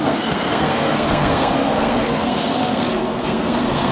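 NASCAR Sprint Cup stock cars' V8 engines running together on pit road, a loud, steady drone of several cars at once.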